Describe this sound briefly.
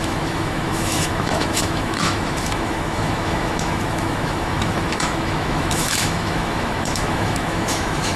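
Scattered light clicks and taps as squares of dark chocolate are handled and set against the cardboard box and wrapper, about seven in all.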